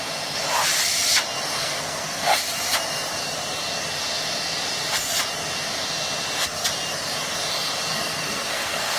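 Vacuum cleaner running steadily with a thin high whine, its nozzle held on a speaker cone's dust cap to suck the pushed-in cap back out. The suction sound surges briefly several times.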